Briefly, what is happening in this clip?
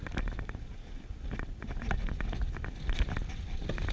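A Giant Full-E+ electric full-suspension mountain bike rolling along a rough dirt-and-rock singletrack: tyre rumble over the ground with frequent small rattles and knocks from the bike, mixed with wind buffeting the microphone.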